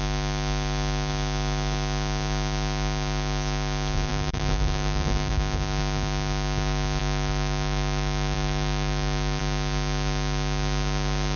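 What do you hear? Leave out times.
Steady electrical mains hum with a stack of even overtones.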